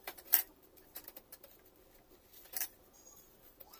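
A few short, light clicks and taps of a pen and a sheet of canvas interfacing being handled on a tabletop while lines are marked: the loudest tick about half a second in, another just before three seconds, with fainter ticks between.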